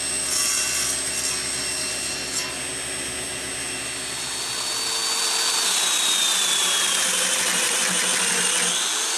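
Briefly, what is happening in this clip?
Table saw running and crosscutting walnut.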